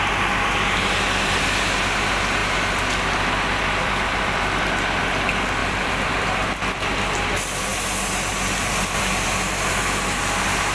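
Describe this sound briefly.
An engine running steadily at idle, a continuous low hum under a steady rush of noise.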